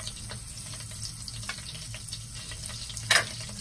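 Whole spices (star anise, cinnamon stick and cumin seeds) starting to fry in hot oil in a wok: a light sizzle with scattered small crackles, and one sharper click about three seconds in.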